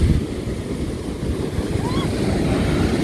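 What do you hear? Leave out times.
Wind buffeting the microphone in uneven gusts over the steady wash of surf breaking on a sandy beach.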